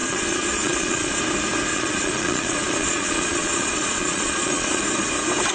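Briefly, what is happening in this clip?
Drill press motor running steadily while its twist bit drills through a steel carpenter's framing square.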